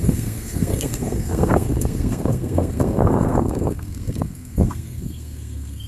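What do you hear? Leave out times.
Outdoor street ambience picked up on a handheld phone.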